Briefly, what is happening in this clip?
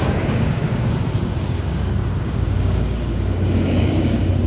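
A truck's diesel engine running steadily, with two sharp clicks. After a cut, the louder sound of road traffic with a cargo truck passing.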